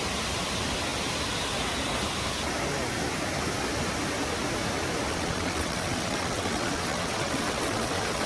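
Steady, even rush of falling water from the Ouzoud waterfalls.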